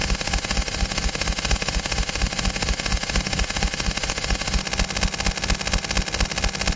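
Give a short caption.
Harsh experimental noise soundtrack: a fast, even pulse of metallic clicks and rattling with a steady high whine over it, cutting in abruptly after a woodwind-like passage.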